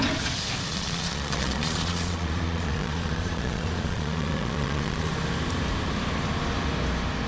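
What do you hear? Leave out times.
Cat 225DLC excavator's diesel engine running under load, its note rising and falling as the hydraulics work the boom and bucket digging out the ditch.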